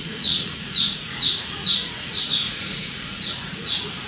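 A bird chirping faintly and repeatedly: short chirps that fall in pitch, about two a second.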